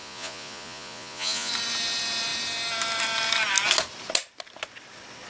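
Sony DCR-TRV340 Digital8 camcorder's cassette compartment mechanism: a small motor whines steadily for about two seconds as the tape carriage retracts into the body, dropping in pitch as it stops. Then come two sharp clicks as the compartment closes, the second the louder.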